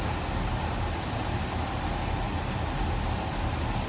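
Steady road noise of a car driving on a freeway, heard from inside the cabin: an even, mostly low rumble of engine and tyres.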